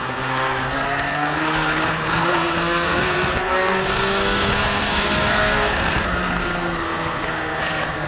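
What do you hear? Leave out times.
Rotax 125cc two-stroke kart engine heard onboard.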